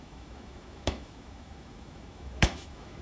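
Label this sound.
finger snapping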